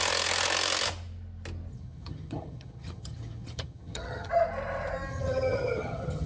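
A loud burst of hissing noise lasting about a second, then faint clicks, then a rooster crowing once in one long call that falls in pitch at the end.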